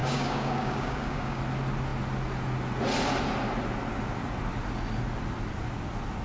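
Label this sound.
car engine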